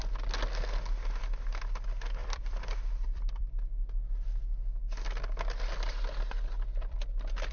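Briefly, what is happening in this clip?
Foil burger wrapper crinkling and rustling in repeated bursts as it is handled and unwrapped close to a lapel mic, over a steady low hum.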